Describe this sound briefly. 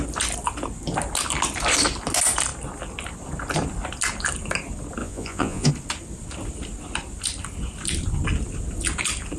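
Close-miked eating of rice and fish curry by hand: chewing with wet, irregular smacking and clicking from the mouth, and the squish of curry-soaked rice being squeezed in the fingers.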